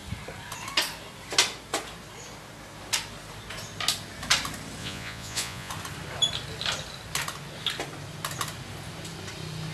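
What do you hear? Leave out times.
Round xiangqi pieces clacking on a wooden board as moves are made.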